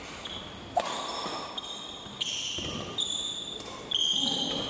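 Badminton rally: rackets striking the shuttlecock with four sharp hits, about one to one and a half seconds apart, and sneakers squeaking on the hall's court floor between them.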